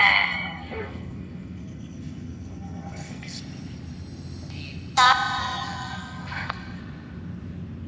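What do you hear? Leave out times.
A smartphone ghost-box app (Necrophonic) playing through the phone's small speaker.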